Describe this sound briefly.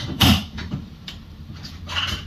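Scattered clicks and knocks from the latches of a large hard-shell shipping case being worked open.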